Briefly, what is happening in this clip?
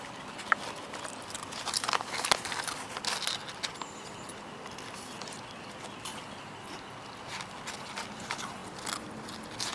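A dog eating crumbs out of a crisp packet: the bag crinkling and crackling unevenly as its snout works inside.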